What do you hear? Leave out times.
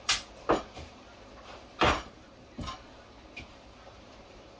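Irregular sharp knocks and clacks of things being handled in a kitchen, three of them louder than the rest.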